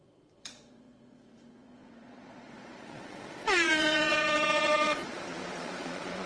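A switch clicks and a box fan starts up, its rushing air noise growing steadily as the blades come up to speed. About three and a half seconds in, a loud air horn blast cuts in, its pitch dropping briefly at the start and then holding for about a second and a half. The fan noise carries on underneath after the horn stops.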